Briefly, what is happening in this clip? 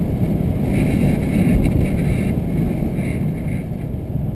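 Wind rushing over the microphone of a GoPro Hero 2 chase camera in flight.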